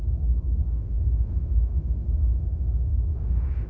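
Steady low background rumble with a faint constant hum, and a soft brief hiss near the end.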